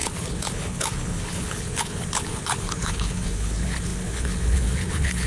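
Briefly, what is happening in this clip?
A knife cutting open a large fish on a wooden chopping block.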